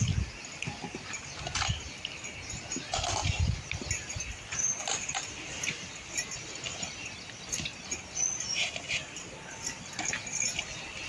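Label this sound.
insect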